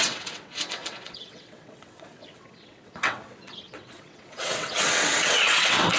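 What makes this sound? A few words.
hammer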